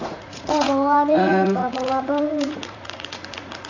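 A child singing a short wordless tune in held notes that step up and down in pitch for about two seconds, while a packet crinkles as it is handled.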